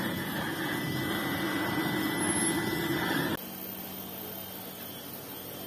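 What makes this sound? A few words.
gas torch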